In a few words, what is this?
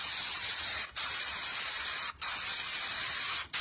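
baby bird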